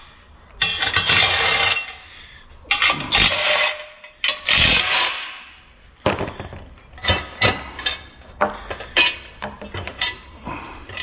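Cordless impact wrench run in three short bursts, backing bolts out of nuts just tack-welded into a swingarm's mounts, a check that the threads still turn freely. Then light metal clinks and knocks as the bolts and tool are handled and set down.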